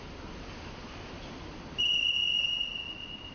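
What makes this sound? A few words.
start signal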